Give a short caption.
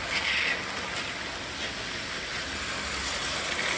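Lego City cargo trains running on plastic Lego track, a steady rattle of plastic wheels on the rails.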